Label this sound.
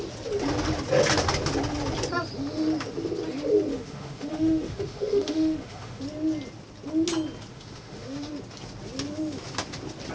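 pigeon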